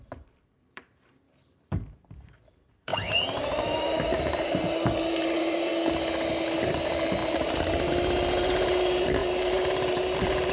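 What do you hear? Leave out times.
Electric hand mixer beating cream and condensed milk in a glass bowl to thicken it. After a few light knocks, the motor starts abruptly and runs steadily with a whine.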